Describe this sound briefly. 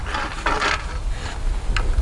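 Repeated short rubbing and scraping sounds at an irregular pace, over a steady low rumble of wind on the microphone, with one louder knock late on.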